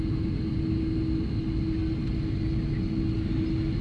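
Steady low rumble with a constant hum inside an Airbus A330-300's cabin while the airliner sits parked at the gate.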